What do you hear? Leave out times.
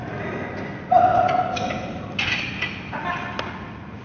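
Badminton hall between rallies: indistinct voices and scattered sharp taps and knocks echoing in the large hall.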